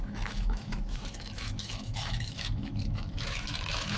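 Rustling and scraping of paper earring cards and plastic packets being handled and shuffled, in a quick irregular run of short scratchy sounds.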